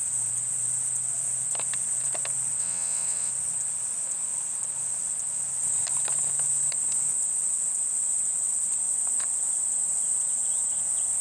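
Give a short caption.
Steady high-pitched chorus of insects trilling without a break, with a few faint scattered clicks.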